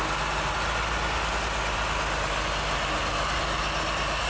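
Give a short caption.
Heavy diesel engine of construction machinery running steadily, a deep drone with a steady higher whine over it.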